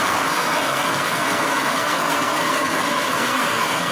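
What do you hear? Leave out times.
OO-gauge model freight train running on the layout's track: a steady electric motor hum with wheels rattling over the rail joints.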